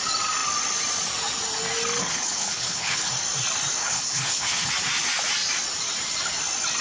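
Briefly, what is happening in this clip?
Birds calling in the background.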